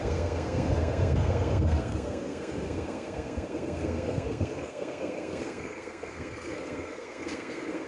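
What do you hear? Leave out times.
Graphite pencil scratching over paper while shading, over a steady low rumble.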